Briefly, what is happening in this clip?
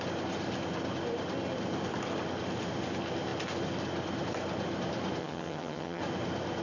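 Steady machine hum in a shop, with a few sharp clicks and rattles of clear plastic fudge tubs being picked up and set down.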